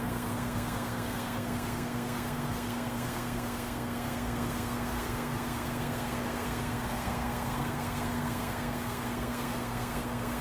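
Massed hum of many honey bees from an opened hive: a steady, even drone with one unwavering pitch running through it.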